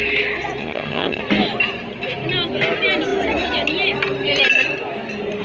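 Many people chattering over a meal, with plates and cutlery clinking now and then.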